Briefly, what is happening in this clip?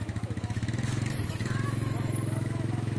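Motorcycle engine idling steadily, with people talking in the background.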